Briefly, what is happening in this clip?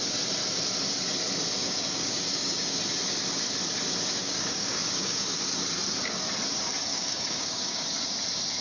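John Deere 2056 combine harvester running while its unloading auger pours shelled corn into a grain trailer: steady, loud machine noise with kernels streaming onto the load.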